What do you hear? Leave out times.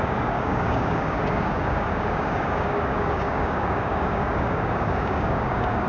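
Steady low engine rumble.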